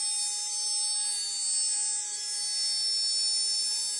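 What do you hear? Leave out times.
Home-built CNC router running with a steady, high-pitched whine made of several tones.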